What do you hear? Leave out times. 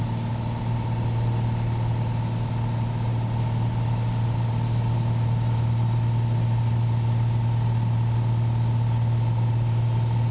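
Piper Saratoga's six-cylinder Lycoming engine and propeller running steadily in flight, heard from inside the cabin.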